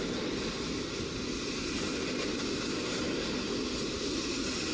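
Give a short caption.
PKP Intercity passenger coaches rolling past along the platform track: a steady rumble of wheels on rails.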